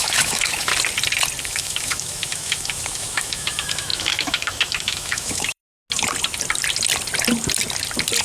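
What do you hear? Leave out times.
Leafy greens being washed by hand in a stainless steel bowl of water: water trickling and splashing in many small splashes as the leaves are swished and lifted out.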